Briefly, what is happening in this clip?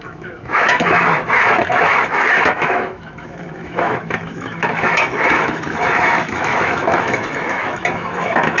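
A Beyblade launched onto a tabletop.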